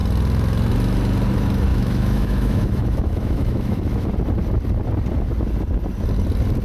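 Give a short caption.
Argo 6x6 amphibious ATV's engine running as it drives along a rough trail.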